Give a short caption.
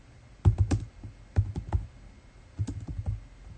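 Typing on a computer keyboard.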